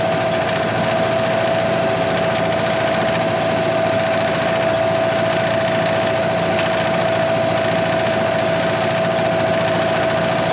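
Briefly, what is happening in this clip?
A fishing boat's engine running steadily while the boat is underway, with a constant whine above the engine's drone.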